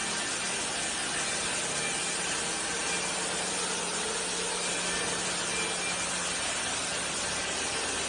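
Steady machine-shop din from running CNC machining centres: a broad hiss over a low hum, the hum dropping lower about two-thirds of the way through.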